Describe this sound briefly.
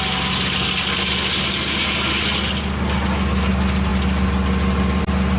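Foley Belsaw M-14 circle sawmill finishing a cut through a log.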